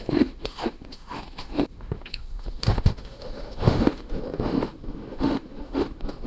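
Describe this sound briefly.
A person biting and chewing a block of pink-and-white shaved ice, close to the microphone: a steady run of dense, irregular crunches.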